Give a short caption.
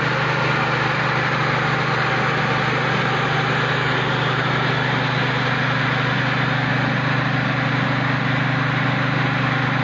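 Mini rice mill (KD 820 Pro selip mini) running steadily with a loud, even drone as rice is milled.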